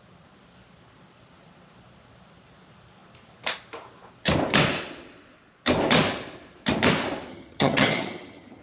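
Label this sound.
nail gun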